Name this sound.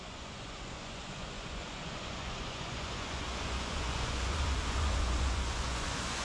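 wind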